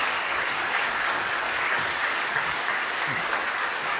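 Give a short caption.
An audience applauding in a steady, continuous round of clapping.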